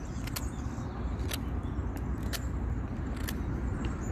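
Cheap survival knife whittling a small wooden stick to a point, each stroke giving a sharp click roughly once a second, over a steady low rumble.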